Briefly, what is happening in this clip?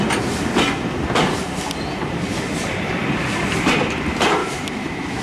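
Railway passenger coaches rolling past and away, their wheels clicking irregularly over the rail joints.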